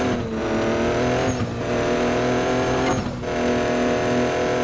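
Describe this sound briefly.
A vehicle engine idling.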